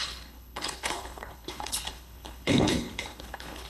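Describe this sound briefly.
3D-printed plastic parts and a screwdriver being handled on a work table: a run of clicks and knocks.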